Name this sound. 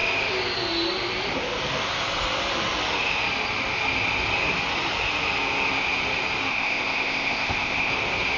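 hiss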